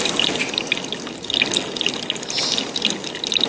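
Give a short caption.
Water dripping in scattered drops.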